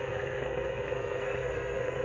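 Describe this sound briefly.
Steady mechanical hum with a constant mid-pitched tone, even throughout.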